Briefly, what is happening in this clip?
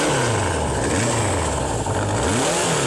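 1980 Suzuki GS550L's air-cooled inline-four engine, running and revved by hand on the throttle in about five short blips, the pitch rising and falling back each time.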